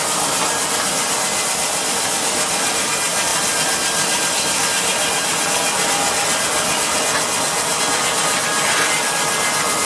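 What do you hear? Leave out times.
Steam-powered circular sawmill running: the big saw blade spinning, with flat drive belts and pulleys turning, as a steady mechanical noise.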